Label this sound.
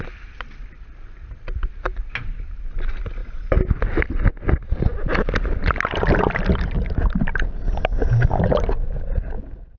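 water splashing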